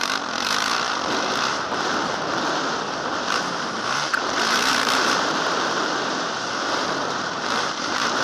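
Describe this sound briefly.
Yamaha motocross bike's engine running hard on the throttle, revving up and down as the rider shifts gears. Heard from a helmet-mounted camera.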